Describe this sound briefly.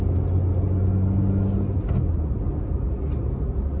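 Maruti Suzuki Baleno's petrol engine and road noise heard inside the cabin while driving, a steady low drone.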